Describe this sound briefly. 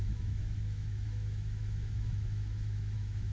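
Pontoon boat's outboard motor running steadily while cruising, a loud, even low hum.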